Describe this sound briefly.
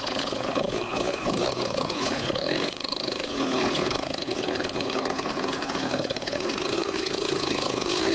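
Yamaha DT 125's two-stroke single-cylinder engine running while the bike is ridden.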